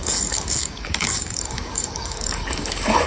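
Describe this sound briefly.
Spinning reel being cranked to retrieve line, its gears whirring and ticking faintly.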